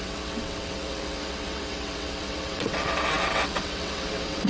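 Steady low electrical hum under the recording. About three seconds in there is a click followed by a soft whirring noise lasting under a second, and another click comes near the end.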